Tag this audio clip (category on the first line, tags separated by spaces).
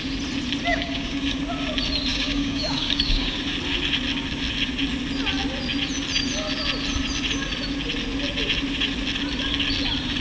Soundscapes > Nature
raspberry-pi modified-soundscape nature sound-installation weather-data natural-soundscape field-recording alice-holt-forest Dendrophone artistic-intervention soundscape data-to-sound phenological-recording